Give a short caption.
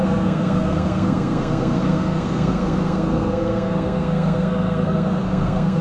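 Tractor engine running steadily to drive a vertical tub TMR mixer wagon as it mixes silage and blend.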